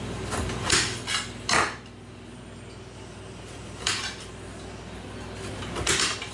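Kitchen knife slicing through a juicy lemon and tapping the thin cutting mat beneath: several short cutting strokes, three or four in quick succession, then a couple more after a pause.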